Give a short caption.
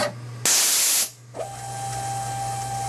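CNC-converted X2 mini milling machine with an automatic tool changer running its program unattended.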